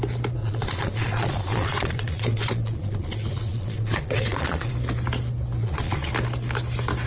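Photocards and plastic binder sleeves being handled: soft, irregular rustling and light clicks over a steady low hum.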